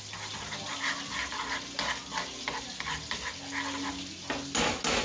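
A metal spoon stirring and scraping minced garlic in butter in a small frying pan, clicking against the pan over a light sizzle. Two loud knocks come near the end.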